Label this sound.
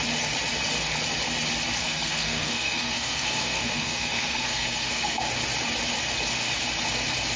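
background noise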